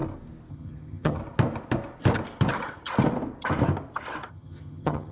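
A run of sharp metal knocks on a riveted sheet-aluminium aircraft ski, about three a second from a second in, then a few more near the end, as rivets holding the plastic to the metal are worked.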